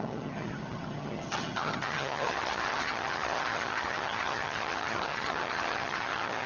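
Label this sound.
applause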